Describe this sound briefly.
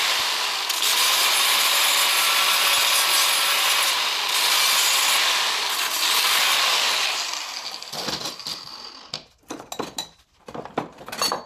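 Scattered knocks and taps of metal on the steel body shell.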